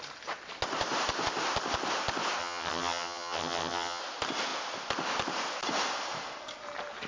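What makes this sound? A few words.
pistol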